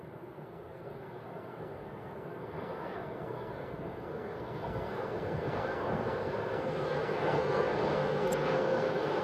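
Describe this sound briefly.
Container freight train passing.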